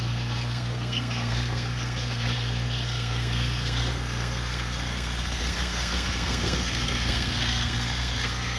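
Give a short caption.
Diesel engine of earthmoving machinery running steadily, its note rising and falling, with metallic clanking and rattling throughout.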